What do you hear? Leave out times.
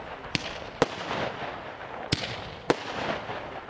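The "Orient Express" firework cake firing shot after shot: a string of sharp bangs as shells launch and burst, over continuous crackling from the rising glitter trails.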